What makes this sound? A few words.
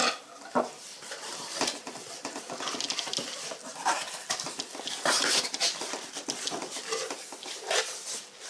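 packing tape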